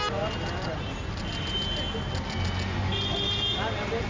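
Busy city street: a steady traffic rumble with voices, and a few short, steady high-pitched tones sounding over it.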